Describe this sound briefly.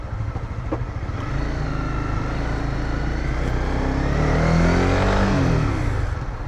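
Honda CBR300R's single-cylinder engine under way, heard from the rider's seat, its pitch repeatedly climbing and dropping as the bike accelerates through the gears and slows again.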